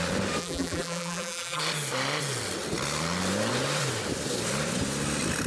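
A tractor engine being revved hard as the tractor is driven, its pitch climbing and dropping again three or four times.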